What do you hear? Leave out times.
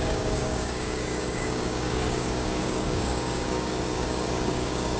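Steady, loud hiss with a faint hum under it from the Monon 561, a live-steam Mountain-type (4-8-2) model locomotive standing in steam.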